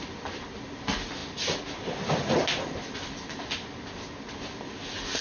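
A few faint knocks and rustles from a person moving about the room, over quiet room tone, most of them in the middle.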